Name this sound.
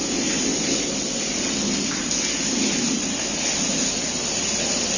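water spray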